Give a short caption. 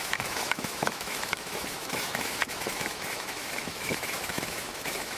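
Skis sliding and scraping over hard-packed, tracked snow: a continuous crackling hiss dotted with sharp clicks, with a few short low rumbles of wind on the microphone.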